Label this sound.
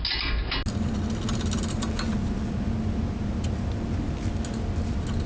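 brake parts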